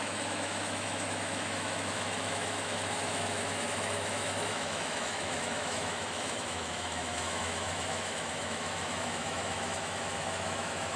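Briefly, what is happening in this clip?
John Deere tractor pulling a John Deere round baler while baling hay.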